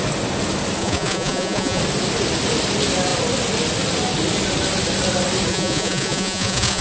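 Water jet from a fire hose nozzle spraying during a hydrant system test: a steady hiss and splatter of water.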